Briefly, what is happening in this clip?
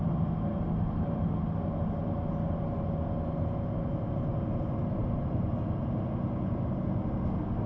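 Solaris Urbino 18 III articulated bus running, with its upright DAF diesel engine and Voith automatic gearbox.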